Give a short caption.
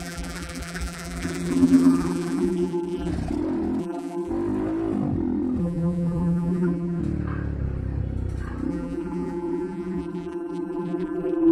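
A vehicle engine running steadily, its pitch rising and falling as it changes speed.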